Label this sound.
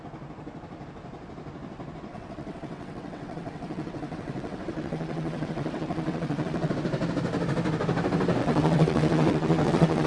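train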